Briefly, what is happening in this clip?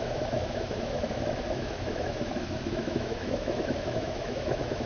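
Steady low rumbling and hiss of pond water, picked up by a camera held underwater in a koi pond.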